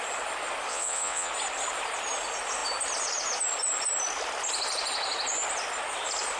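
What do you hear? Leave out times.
Steady rush of flowing river water.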